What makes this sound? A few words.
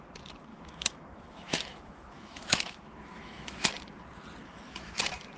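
plastic packet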